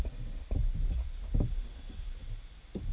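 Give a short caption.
Handling noise from a small wooden folding screen being moved and adjusted on a tabletop: a run of dull knocks and thumps.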